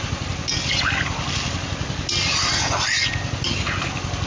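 A long metal ladle stirring a simmering fish curry in a metal karahi, with sharp clinks against the pan near the start and middle and a louder scrape about two and a half seconds in, over a steady low rumble.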